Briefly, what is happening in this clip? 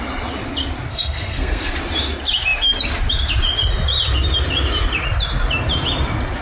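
Small birds singing in the countryside.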